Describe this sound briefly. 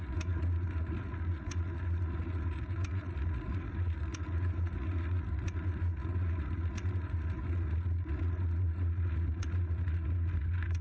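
Steady low rumble of road vibration and wind picked up by a seat-post-mounted GoPro Hero 2 on a moving bicycle, with many small rattling clicks from the mount over the road surface.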